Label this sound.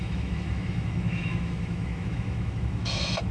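freight train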